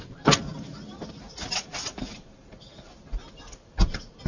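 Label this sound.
stair stepper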